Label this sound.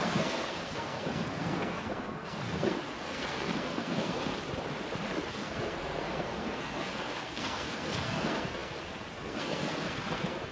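ocean waves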